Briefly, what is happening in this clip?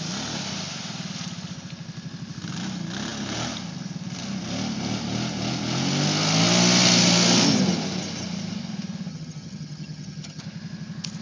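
Kawasaki Brute Force 750 ATV's V-twin engine revving up and down as it is ridden through mud, its pitch rising and falling with the throttle.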